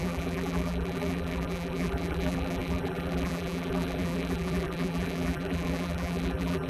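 A steady low mechanical hum with an even rushing noise over it, unchanging.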